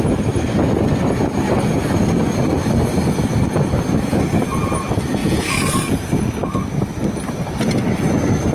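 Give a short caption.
A car driving along a road: steady rumble of tyre and road noise with wind rushing over the microphone.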